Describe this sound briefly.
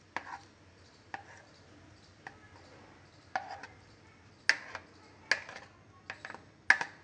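A spoon scraping and knocking against a ceramic plate as thick cake batter is scraped out into a baking container.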